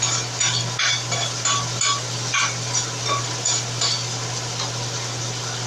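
A metal utensil clinking against a cooking pot as it is stirred: about ten light ringing clinks at an uneven pace over four seconds, then they stop. A steady low hum runs underneath.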